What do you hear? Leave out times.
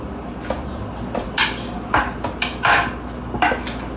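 Metal tongs clinking and scraping against a glass baking dish while marinated meat is turned.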